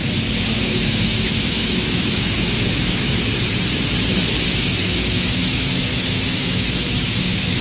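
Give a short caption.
Fresh noodle packaging machine running: a steady hiss with a faint low hum underneath.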